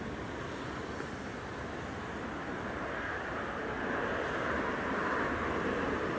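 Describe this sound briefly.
Škoda-built ChS7 DC electric locomotive hauling a passenger train as it approaches.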